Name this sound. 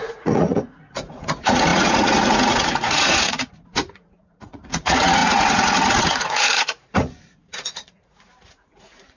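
pipe work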